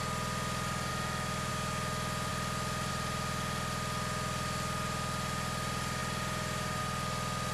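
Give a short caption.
John Deere 300-series garden tractor engine idling steadily.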